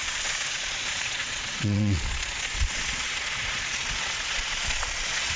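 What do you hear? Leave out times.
Root vegetables and leeks sizzling steadily in olive oil in a cast iron skillet while being stirred with a spatula.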